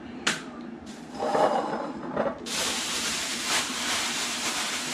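A click, some brief handling noises, then a steady hiss from a little under three seconds in until the end.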